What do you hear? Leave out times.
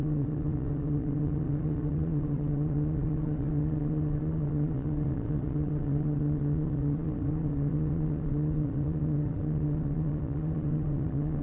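Nissan GT-R's twin-turbo 3.8-litre V6 through a Boostlogic 4-inch catback exhaust with titanium midpipe, cruising with a steady exhaust drone.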